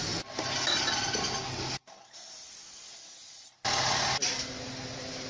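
Abrasive cut-off saw grinding through steel tube, a rough hissing rasp. The sound changes abruptly twice, dropping to a quieter hiss about two seconds in and coming back loud about four seconds in.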